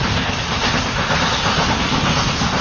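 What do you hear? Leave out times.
Steam locomotive hauling a long train of mineral wagons, growing steadily louder as it approaches. In the later part the wagons rumble and clatter past close by.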